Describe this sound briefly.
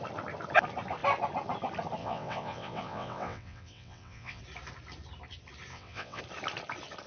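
Thick chicken curry boiling in a wok over a wood fire, bubbling and popping.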